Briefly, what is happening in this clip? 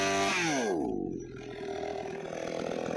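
Nagano MN 6000 two-stroke chainsaw cutting through a log.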